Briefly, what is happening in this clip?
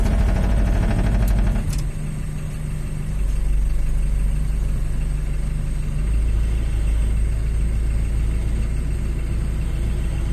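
Aircraft pushback tow tractor's engine running under load while pushing the airliner.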